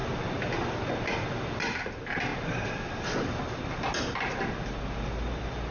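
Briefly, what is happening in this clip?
Long screwdrivers clicking and scraping against metal inside a 5L40E automatic transmission case while prying at a very tight snap ring holding the clutch pack: a series of sharp metal clicks.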